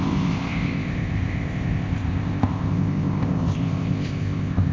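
A vehicle engine idling, a low, steady hum.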